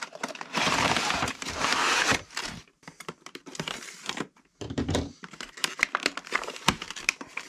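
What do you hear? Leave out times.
Plastic packaging bag crinkling and crackling as a boxed model train passenger car in its foam cradle is handled and slid out of its cardboard box.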